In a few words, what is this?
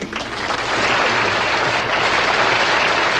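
audience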